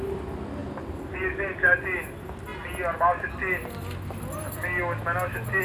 LA BAIGNOIRE DES AGITÉS/Radio cops at the corner - LA BAIGNOIRE DES AGITÉS/Radio cops at the corner Aleppo syria